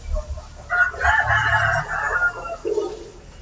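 A rooster crowing once, faint, one call of about two seconds beginning about half a second in and dropping lower at its end. A couple of low thuds come just before it.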